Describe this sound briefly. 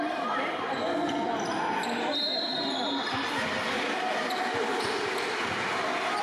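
Basketball bouncing on a hardwood gym floor in a large gymnasium, over indistinct voices of players and spectators.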